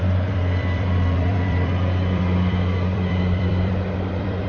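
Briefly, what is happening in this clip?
New Holland tractor's diesel engine running steadily under load as it pulls a mounted plough through the soil, a constant low hum.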